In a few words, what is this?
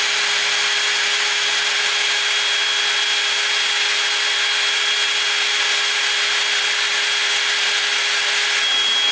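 drill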